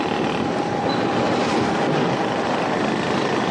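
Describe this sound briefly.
Steady vehicle engine and road noise, heard from a vehicle moving through light street traffic.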